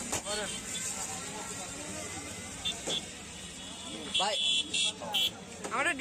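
Roadside traffic noise with nearby voices, and a few short high horn-like beeps a little before the end.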